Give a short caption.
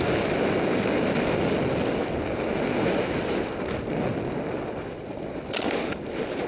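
Snowboard sliding and carving over fresh snow, with wind rushing over the camera microphone.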